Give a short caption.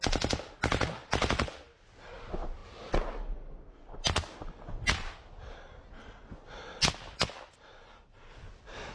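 Automatic rifle fire close to the microphone: a few short bursts.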